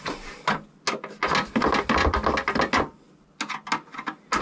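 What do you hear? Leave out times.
Rapid clicking and scraping of a screwdriver and hands working on a light fitting's metal backplate and plastic terminal blocks.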